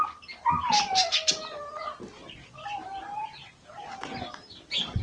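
A pet's drawn-out, pitched cries, meow- or whine-like: the longest starts about half a second in and falls in pitch over about a second and a half, with shorter ones after it. A low rumble near the end.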